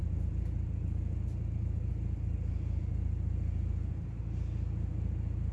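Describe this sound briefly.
Steady low rumble of a bus engine and its running gear, heard from inside the passenger cabin, with a constant low hum and the level dipping slightly now and then.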